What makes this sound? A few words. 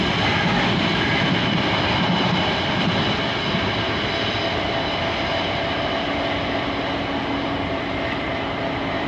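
freight train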